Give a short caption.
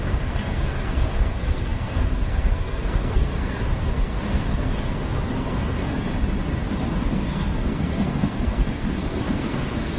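Freight train cars rolling past close by, wheels clicking over the rail joints over a steady low rumble.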